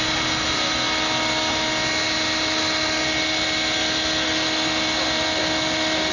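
Electric air blower running steadily with a constant hum and whine, filling a clear plastic water-walking ball.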